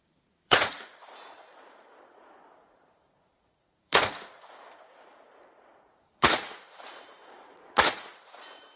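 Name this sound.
pistol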